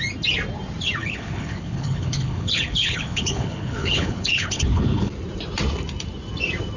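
Budgerigars chirping and chattering, many short scattered calls overlapping, with one sharp click a little past five seconds in.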